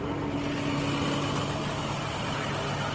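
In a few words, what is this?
diesel engine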